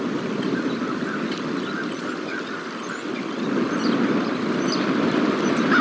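Steady low rush of outdoor background noise, with faint, short high chirps and ticks scattered through it from about a second in.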